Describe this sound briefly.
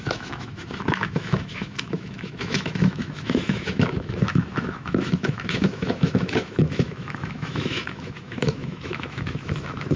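Pembroke Welsh corgi nosing at and chewing on stacked plastic boxes.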